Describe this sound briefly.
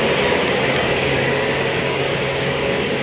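KiHa 47-based etSETOra diesel railcar pulling away from a station platform.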